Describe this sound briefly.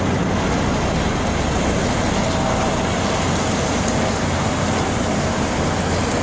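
Steady low rumble of city traffic mixed with river boat engines.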